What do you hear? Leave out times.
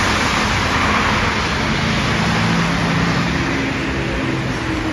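Steady road traffic noise: the continuous rumble and tyre hiss of cars and other vehicles on a busy multi-lane city road below, with a low engine hum running under it.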